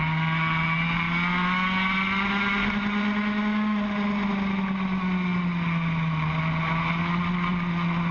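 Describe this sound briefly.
Racing kart's engine heard from onboard at speed, its pitch rising and falling as the throttle comes on and off.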